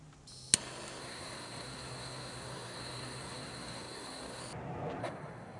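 Handheld butane soldering tool lit with one sharp igniter click, then hissing steadily at the wire for about four seconds before cutting off abruptly.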